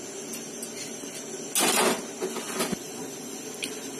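Kitchen utensils handled: one short scraping clatter about two seconds in, then a few light clicks.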